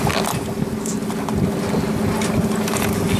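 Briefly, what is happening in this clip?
A whale's blow.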